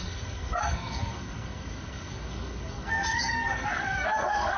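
A rooster crowing: one long call that starts about three seconds in and is loudest near the end, after a short call just under a second in.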